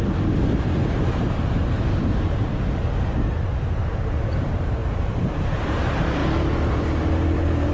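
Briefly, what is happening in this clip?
Wind rushing over the action camera's microphone on a moving motorcycle, with the bike's engine running steadily underneath.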